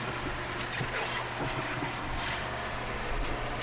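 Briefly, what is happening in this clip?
Sharp plastic clicks, knocks and snaps at irregular intervals as a Dodge Charger Hellcat's front bumper cover is pressed and worked into place by hand, its tabs and clips seating. A steady low hum runs underneath.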